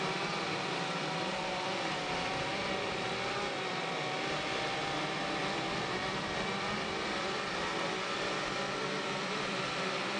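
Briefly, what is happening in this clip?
Several gasoline two-stroke chainsaws running at once as carvers cut into logs, their overlapping engine pitches wavering up and down without a break.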